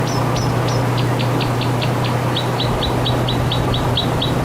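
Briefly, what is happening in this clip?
New Zealand robin (South Island bush robin) singing.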